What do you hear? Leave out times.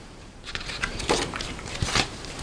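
Paper rustling as a softcover booklet's pages are handled and turned.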